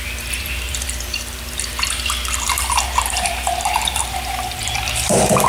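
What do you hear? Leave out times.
Beer running from a plastic spigot on a fermenter into a glass mason jar, trickling and dripping as the jar fills.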